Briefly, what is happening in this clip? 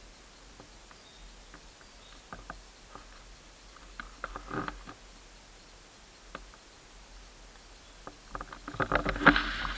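Dry leaf litter and cloth rustling and crackling close by.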